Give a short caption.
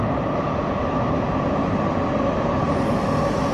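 SBB passenger train running into an underground station and slowing as it arrives.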